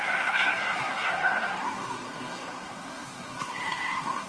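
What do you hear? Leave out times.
BMW 3-Series tyres squealing again and again as the cars are thrown hard through tight cone turns.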